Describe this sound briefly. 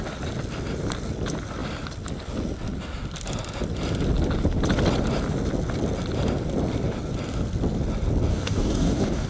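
Nukeproof Mega 275 enduro mountain bike descending a dirt trail at speed: a continuous rumble of tyres and air over the microphone, broken by many sharp clicks and knocks from the bike rattling over bumps.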